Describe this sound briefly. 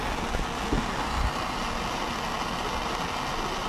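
Propane hand torch burning with a steady hiss.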